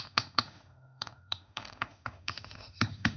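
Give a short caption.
A hand-held stone striking a brass padlock lying on a rock.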